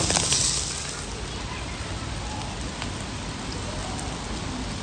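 Lamb kebabs sizzling and crackling on a charcoal grill, a loud hiss for about the first second that then settles to a quieter steady hiss with scattered small ticks.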